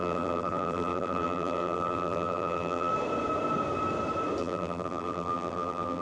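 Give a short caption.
Battery-electric tractor driving, its electric drive giving a steady high whine over a rushing noise.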